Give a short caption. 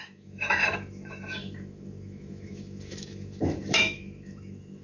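Chickpeas poured into a stainless steel pot.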